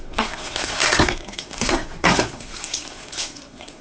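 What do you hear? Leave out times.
Foil wrappers of Bowman Chrome baseball card packs crinkling and tearing as packs are pulled from their box and ripped open by hand. The sound comes in irregular bursts of crackly rustle.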